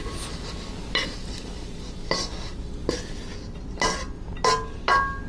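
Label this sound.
dishes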